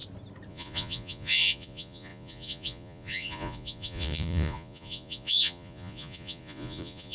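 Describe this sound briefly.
European goldfinches, a wild-type hen and her young, calling: a running string of short high chirps and twitters.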